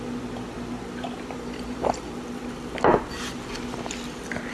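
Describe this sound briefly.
A person drinking soda from a glass: faint swallowing.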